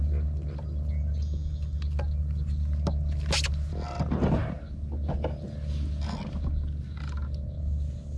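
Hands unhooking a small bass from a topwater frog lure: scattered small clicks and rustles, with a louder rustling scrape about three and a half to four and a half seconds in. A steady low hum runs underneath.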